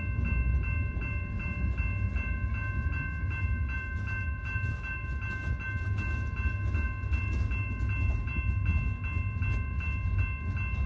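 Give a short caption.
Freight train of tank cars, boxcars and lumber-loaded flatcars rolling past with a steady low rumble of wheels on rail, under the continuous ringing of the grade-crossing bell.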